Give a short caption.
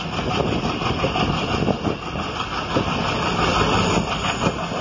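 Passenger train running steadily, heard from inside a moving coach: continuous wheel-and-rail noise and rushing air.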